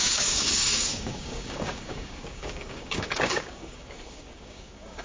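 Steam locomotive venting a loud hiss of steam that cuts off about half a second in. Then a few metallic clanks and knocks over a low rumble, and the steam hiss starts again near the end.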